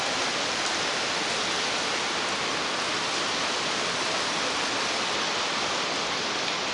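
Heavy rain falling in a steady downpour onto a concrete storm canal and its running water: a continuous, even rush with no let-up.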